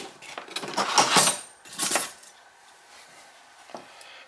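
Small metal lock parts and tools clinking and rattling, with a sharp click at the start and a short clatter of light metallic knocks about one to two seconds in.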